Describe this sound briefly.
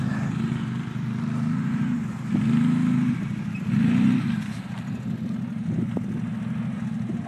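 Two 1000 cc ATV engines, an Arctic Cat Thundercat and a Can-Am, running.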